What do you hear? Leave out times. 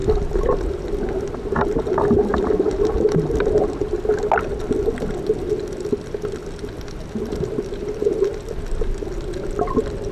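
Underwater sound heard through an action camera's waterproof housing: a muffled steady hum with scattered clicks and crackles.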